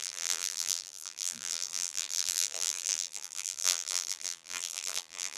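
Plastic candy packaging for marshmallow Peeps bunnies crinkling and crackling continuously as it is handled and opened by hand.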